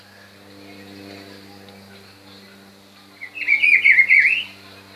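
Rufous-bellied thrush (sabiá-laranjeira) singing one short phrase of quick warbling notes about three and a half seconds in, over a steady low hum.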